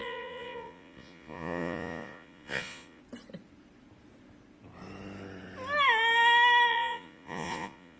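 A dog yowling: long, held, high-pitched howls near the start and again about six seconds in, each led by low grumbling, with a short wavering cry about seven and a half seconds in.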